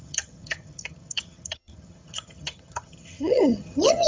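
A child making pretend eating noises: light clicks at an uneven pace, then near the end a hummed "mm" that rises and falls in pitch.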